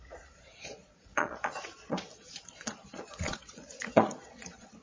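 Silicone spatula scraping and knocking against a glass mixing bowl while folding cake batter, with a run of clinks and taps from about one and a half seconds in; the loudest knock comes near the end.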